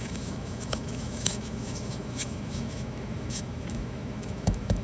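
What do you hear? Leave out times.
Adhesive medical tape being handled and wrapped around a fingertip: scattered small clicks and taps, with a few short rasps of tape being pulled off the roll or torn.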